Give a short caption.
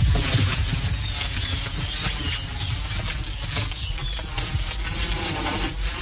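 Steady high-pitched drone of a rainforest insect chorus.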